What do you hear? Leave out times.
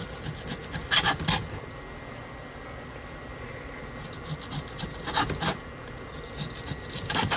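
Chef's knife slicing raw beef on a wooden cutting board.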